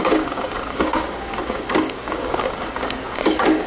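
Light, scattered clicks and taps of small plastic toy pieces being handled, about seven in all at uneven intervals.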